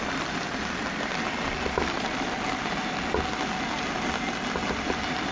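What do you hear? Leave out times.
Steady rushing noise of heavy rain.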